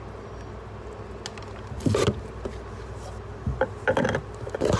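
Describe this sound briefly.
Plastic toner bottle and its screw cap being handled: several short bursts of clicking, tapping and rubbing with pauses between.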